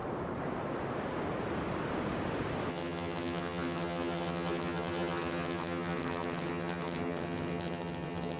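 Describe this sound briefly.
Pacific Ocean surf breaking and washing up the beach, a continuous rush that swells and eases several times, with wind buffeting the microphone.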